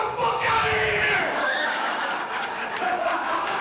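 Comedy club audience laughing and cheering loudly after a punchline, with shouts from the crowd; the outburst is heaviest for the first second and a half, then settles into steady laughter.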